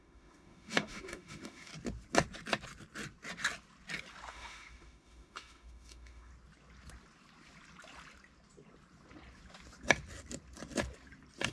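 Kitchen knife cutting a barracuda into steaks on a cutting board: two bursts of sharp knocks and cracks as the blade chops through the fish and strikes the board, the first starting about half a second in, the second near the end.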